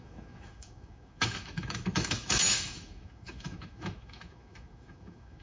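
Small metal clicks and taps of a bolt, washers and a lock nut being handled and fitted to the cart's metal frame: a cluster of clicks about one and a half seconds in, with one sharp clink about two and a half seconds in, then a few faint clicks.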